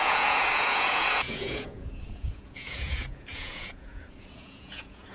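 Black & Decker heat gun blowing steadily, drying a fresh coat of spray paint on a brake caliper. It cuts off about a second in and is followed by softer, broken hissing.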